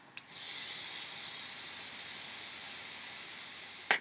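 Trident-clone rebuildable dripping atomiser being fired and drawn on: a click, then a steady high hiss of the coil vaporising e-liquid and air pulled through the airflow, lasting about three and a half seconds and slowly fading before stopping abruptly. The coil is running a bit dry for lack of enough wick.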